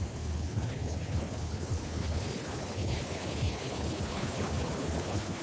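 Sea surf breaking and washing up over the sand in a steady rush, with a low rumble of wind on the microphone underneath.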